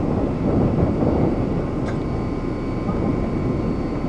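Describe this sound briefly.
R143 subway train with Bombardier MITRAC propulsion.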